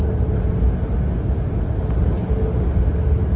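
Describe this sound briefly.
E5 series Shinkansen running at speed, heard inside the passenger cabin: a steady low rumble.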